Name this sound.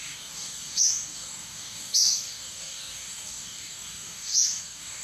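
bird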